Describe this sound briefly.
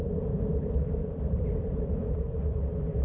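Steady rush of wind over the camera microphone and tyre noise on asphalt during a fast bicycle descent at about 60–70 km/h, with a constant hum running through it.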